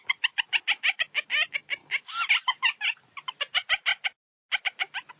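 A woman laughing hard in quick, even pulses, about six a second. The laughter breaks off for a moment, then comes back briefly near the end.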